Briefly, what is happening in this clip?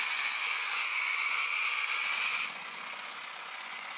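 Coal-fired vertical-boiler model steam locomotive.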